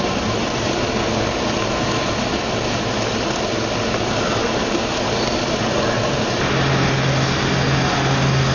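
Alco steam locomotive standing under steam: a steady hiss of escaping steam. About two-thirds of the way through, a low throbbing comes in that pulses about once or twice a second and grows louder.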